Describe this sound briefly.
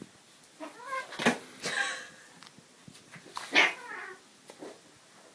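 Two cats play-fighting.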